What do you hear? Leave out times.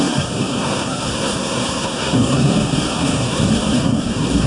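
Heavy rain pouring steadily during a thunderstorm, with thunder rumbling underneath.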